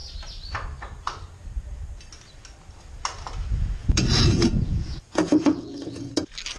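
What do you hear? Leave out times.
Steel cutting knives of a Pöttinger self-loading wagon clanking and clicking as they are worked out of their spring-loaded holders in the knife bank, with irregular knocks of metal on metal.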